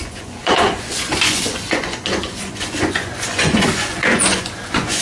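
A slatted window shade being worked by hand out of its carriers, giving a series of sharp knocks and rattles, about one a second.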